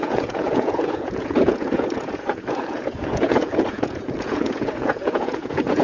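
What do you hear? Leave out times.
Marin Hawk Hill 3 mountain bike descending a rough dirt trail, heard from a camera on its handlebars. The bike rattles and clatters over roots and ruts, with many small knocks over a constant rumble of tyres on dirt and wind on the microphone.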